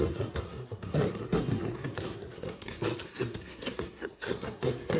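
Cardboard shipping box being cut and pried open by hand: irregular scraping, crackling and knocking of cardboard.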